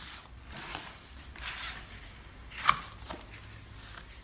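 Hands opening a cardboard board book and turning its stiff cover, a faint rustling with a few soft clicks. One sharper tap about three seconds in is the loudest sound.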